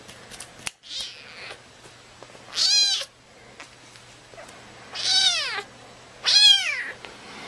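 A young calico kitten meowing: three high-pitched meows that arch and fall in pitch at the end, the last two close together, after a fainter, breathier call about half a second in.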